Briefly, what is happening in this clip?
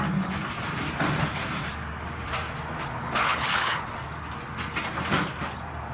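Tracked excavator's engine running steadily as its arm tears into a house's upper storey, with several crunching, cracking noises of breaking wood and siding.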